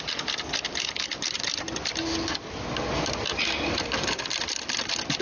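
Ratcheting screwdriver clicking in quick, uneven runs as a small screw is driven into a metal bracket.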